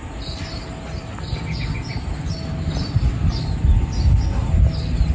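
Small birds chirping in a short repeated call about twice a second, with a brief trill near the two-second mark, over a low, uneven rumble.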